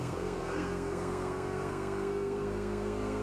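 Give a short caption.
Yamaha R15 V3's 155 cc single-cylinder engine running under way.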